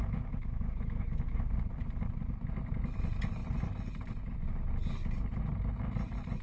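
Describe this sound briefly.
Motorboat engine running steadily, a low continuous rumble.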